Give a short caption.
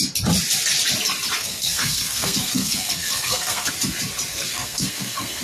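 A few light knocks.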